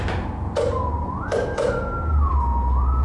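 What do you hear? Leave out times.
A dozen or so sharp plastic clicks and knocks as an electric kettle is handled on a tabletop, with a low rumble in two stretches.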